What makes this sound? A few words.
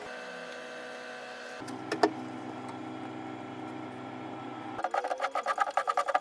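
sanding block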